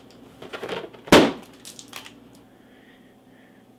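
A rubber balloon pricked and bursting with a single loud bang about a second in. A few faint clicks come before and after it.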